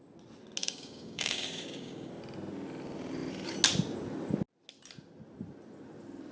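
Fingerboard rolling over a tabletop, its small wheels making a steady rumble, with sharp clacks of the board popping and landing; the loudest clack comes about three and a half seconds in. The sound drops out for a moment just before five seconds, then the rolling resumes.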